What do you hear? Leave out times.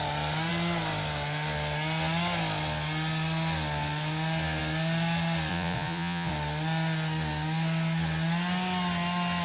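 Gasoline chainsaw cutting into a tree trunk at full throttle, its engine note wavering under load.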